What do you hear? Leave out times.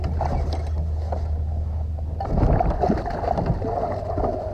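Baitcasting reel cranking as a jerkbait is worked back to the boat, over a steady low hum.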